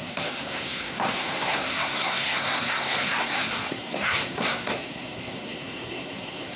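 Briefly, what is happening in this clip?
A flour, oil and butter roux sizzling in a nonstick frying pan as it is toasted, with a wooden spoon stirring and scraping through it in rhythmic strokes.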